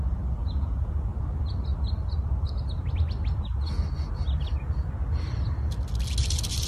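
Western diamondback rattlesnake starting to rattle about five and a half seconds in, a dense, very fast high buzz, after a stretch of small birds chirping over a steady low rumble.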